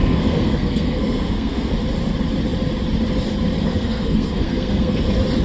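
Running noise of a passenger train heard from inside the carriage while underway: a steady low rumble of wheels on track with a faint steady hum above it.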